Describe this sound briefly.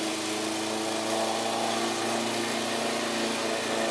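Walk-behind rotary lawn mower with a Briggs & Stratton engine, running steadily while mowing, its pitch wavering slightly.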